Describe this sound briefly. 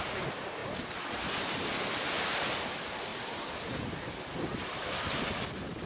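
Small waves breaking and washing up onto a sandy beach, with wind buffeting the microphone in gusty low rumbles.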